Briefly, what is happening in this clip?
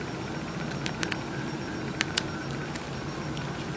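A few faint small clicks of a plastic knife accessory being pushed into an action figure's plastic leg holster, over quiet room tone.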